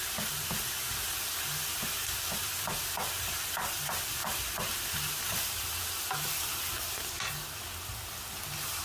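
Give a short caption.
Minced beef with diced carrot, onion and celery sizzling in a frying pan as it browns, stirred and broken up with a wooden spoon. Scattered sharp clicks of the spoon against the pan cut through the steady hiss.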